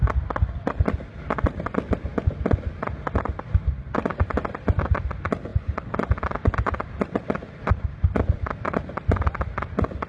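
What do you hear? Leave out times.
Aerial fireworks display.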